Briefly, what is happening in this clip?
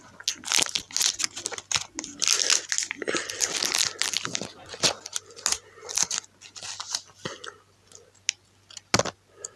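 Gum being chewed with the mouth close to the microphone.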